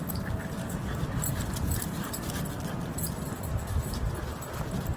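Two nine-week-old puppies moving about a concrete patio: an irregular scatter of light clicks and jingles from their paws and collars, over a low steady background rumble.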